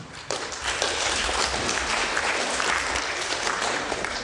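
Audience applauding. The clapping builds about half a second in, holds steady, and fades away near the end.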